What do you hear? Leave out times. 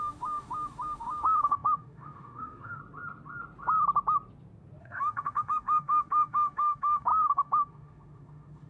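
Zebra dove (perkutut) calls.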